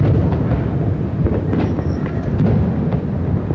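Fireworks shells bursting overhead in a close run of booms and crackling over a continuous rumble; the loudest bang comes about two and a half seconds in.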